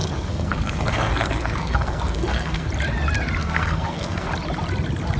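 Seawater gently lapping and trickling, with small splashy ticks over a low, steady rumble.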